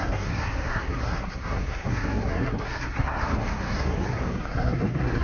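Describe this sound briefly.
Wind buffeting a helmet camera's microphone over the rumble of mountain bike tyres on loose gravel and rocks, with constant small knocks and rattles from the bike as it descends at speed.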